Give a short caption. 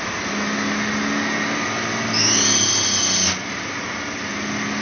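A loaded dump truck's diesel engine drones steadily in the cab on a steep downhill.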